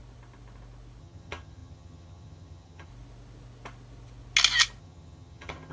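Smartphone camera shutter sound, one short double click about four seconds in, as the scanning app captures a photo of the paper page. A few faint ticks of handling come before and after it, over a low steady hum.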